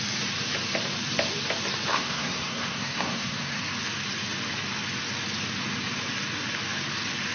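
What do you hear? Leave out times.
Diced pork sizzling in hot oil in a frying pan, a steady hiss.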